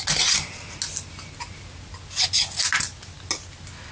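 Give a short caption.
Small craft scissors snipping through cardstock: short, sharp snips in several brief runs with pauses between.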